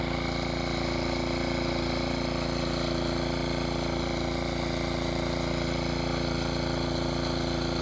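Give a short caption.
Mountfield MS 07 walk-behind tractor's small petrol engine running steadily under load as it pulls a plough through the soil. Its pitch holds even throughout.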